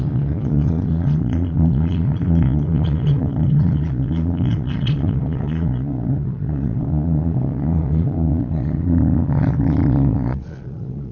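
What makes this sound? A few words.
cat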